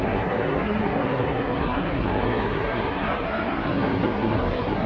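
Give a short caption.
Ocean surf breaking and washing up the beach, mixed with wind on the microphone: a steady, even rushing.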